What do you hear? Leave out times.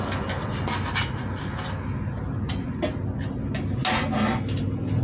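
Scattered light clicks and rubbing of plastic as the white plastic dish reflector panels of a Ubiquiti LiteBeam M5 are handled and fitted together.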